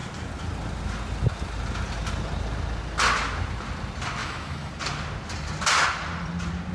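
Steel scaffolding being assembled: a few sharp metallic clanks of tubes or fittings being knocked into place, the two loudest about two and a half seconds apart, over a steady rumble of street traffic.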